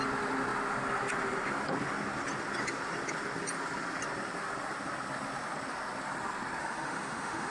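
Tadano truck-mounted crane's diesel engine running steadily while it holds a large steel tank on its hook, with two sharp clicks about one and one and a half seconds in.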